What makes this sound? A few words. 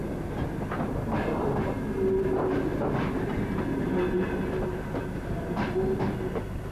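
train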